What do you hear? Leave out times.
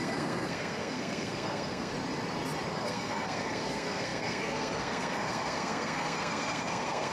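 Jet aircraft engines running on a flight line: a steady rushing noise with several high, steady turbine whines.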